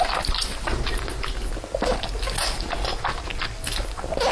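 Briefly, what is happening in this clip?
Close-miked eating of wide chili-oil noodles.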